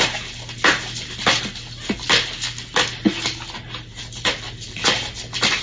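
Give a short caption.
Tarot cards being shuffled and handled at a table.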